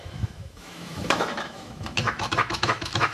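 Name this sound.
hand rubbing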